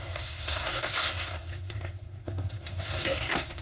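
Clear plastic stretch wrap crinkling and crackling as it is cut and pulled off a pallet of cardboard boxes, in two noisy spells with a short lull between.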